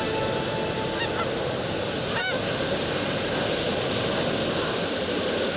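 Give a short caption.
Canada geese honking as a flock comes in over decoys.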